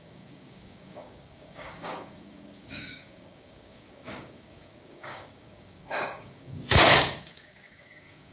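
Norica Shooter 5.5 mm spring-piston air rifle fired once about six and a half seconds in: a single sharp crack with a short fading tail. Crickets chirp steadily throughout.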